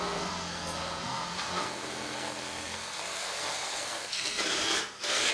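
Machinery noise: a steady motor hum over a wide noisy wash for about three seconds, then several short hissing bursts near the end.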